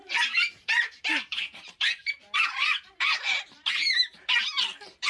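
Small fluffy puppy barking in a fast run of high-pitched yaps, about two or three a second.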